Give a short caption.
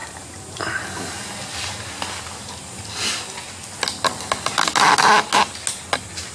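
Dogs scuffling and stepping about on a wooden floor: scattered soft clicks and scuffs.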